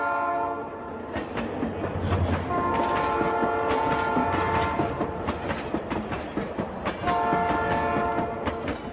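Diesel locomotive's multi-tone air horn sounding a chord in three blasts: one ending shortly after the start, a longer one from about two and a half seconds in, and a short one near the end. Between and under the blasts the train's wheels clatter over the rail joints.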